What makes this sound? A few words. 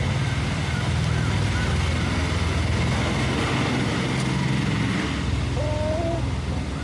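vehicle engine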